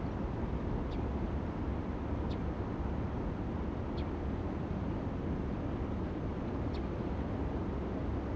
太麻里溪, 溪頭 太麻里鄉 - On the river bank
stream sound, On the river bank, The distant train travels through, Dog barking, Bird call
Zoom H2n MS+XY
Taitung County, Taiwan